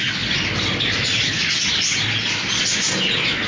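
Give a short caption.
A flock of Java finches (Java sparrows) chirping continuously, a dense chorus of short, high calls, with bursts of wing flapping.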